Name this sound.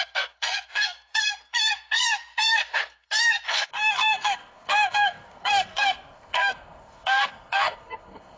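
cow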